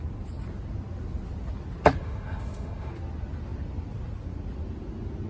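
A thrown Ka-Bar Short Tanto knife strikes a wooden target board once, with a single sharp thunk about one and a half seconds in.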